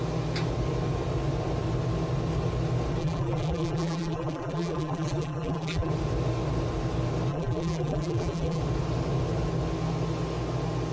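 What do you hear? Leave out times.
A machine's steady hum with several steady tones, broken by about eight faint sharp ticks.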